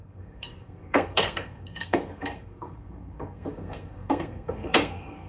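A steel wrench clinking against the steering stem nut and top clamp of a motorcycle's front fork as it is fitted and turned, a series of sharp metal clinks at irregular intervals. The stem nut is being adjusted to cure a loose, rattling steering head.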